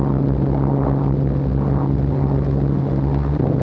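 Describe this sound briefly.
Short Stirling heavy bomber's four piston engines droning steadily in flight: a deep, even hum.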